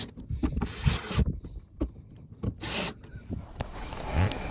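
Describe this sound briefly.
Cordless drill-driver running as it drives screws into the fibreglass hull.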